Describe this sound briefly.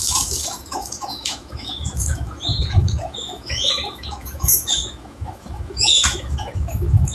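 Chewing a samosa: irregular crackles of the fried pastry and wet clicks and smacks of the mouth.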